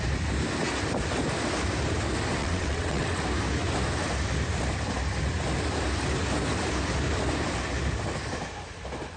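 Electric train running past unseen on a nearby track: a steady rumble of wheels on rails with a few clicks, fading away near the end.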